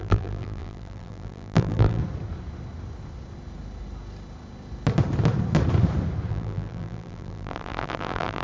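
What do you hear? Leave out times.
Aerial firework shells bursting: single sharp bangs, each trailing off in a low rumble.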